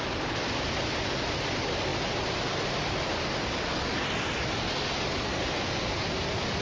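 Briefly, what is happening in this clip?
Loud, steady rush of a nearby waterfall.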